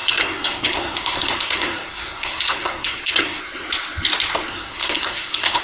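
Typing on a computer keyboard: quick keystroke clicks in uneven runs, with brief pauses between them.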